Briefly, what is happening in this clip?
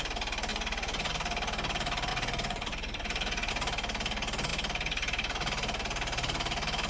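Woodturning lathe spinning a cast iron tool-rest post mounted on a large wooden disk, with a handheld turning tool taking an interrupted cut on the out-of-round casting: a loud, harsh, chattering racket as the casting knocks the tool away on every turn.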